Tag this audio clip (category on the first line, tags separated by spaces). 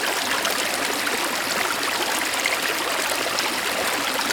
Sound effects > Natural elements and explosions
brook creek field-recording MV88 Shure stream water